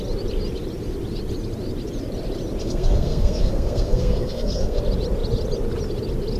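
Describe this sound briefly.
Wind whistling through the open doors and sagging window frames of an old wooden house, a low wavering moan that swells and fades over a rumble of wind.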